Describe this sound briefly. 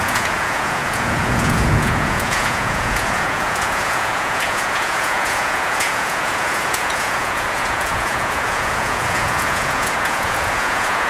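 Heavy rain pouring steadily on foliage, grass and a wooden deck, with scattered sharp taps of nearby drops.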